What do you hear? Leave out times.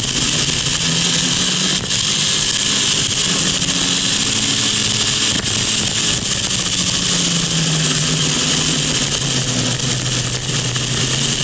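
Motorcycle engine running at changing speed, its pitch rising and falling again and again as it accelerates and eases off through a run of bends, under a steady rush of wind noise.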